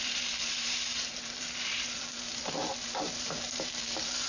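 Hash browns and bacon sizzling on a Farberware electric nonstick griddle, with a spatula scraping and tapping the cooking surface several times in the second half. Under it runs the griddle's steady electric buzz, which the cook calls the loudest he has ever heard from such an appliance. The buzz cuts out right at the end as the heating switches off.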